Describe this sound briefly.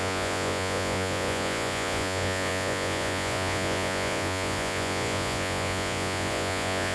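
Steady rush and splash of an indoor fountain's water falling into its pool.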